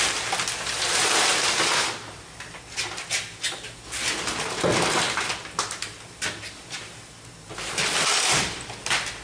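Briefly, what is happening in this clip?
Framed paintings being handled and moved.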